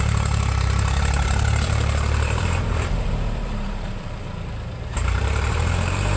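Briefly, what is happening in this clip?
Bull backhoe loader's diesel engine running steadily while it digs.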